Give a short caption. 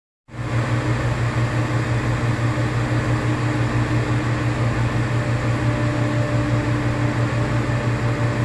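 Steady fan-like mechanical hum with hiss and a strong low drone.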